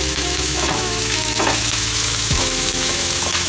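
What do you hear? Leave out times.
Chopped onions, green chilies and curry leaves sizzling in hot oil in a non-stick frying pan, stirred with a wooden spatula that scrapes and taps irregularly against the pan.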